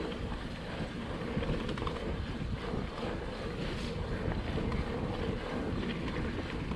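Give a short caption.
Mountain bike descending a rough trail: wind buffeting a GoPro microphone over tyre rumble and the rattle of the bike, with scattered sharp knocks.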